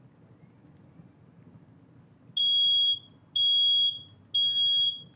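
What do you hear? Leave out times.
Kidde smoke alarm going off, set off by smoke from burning cardboard.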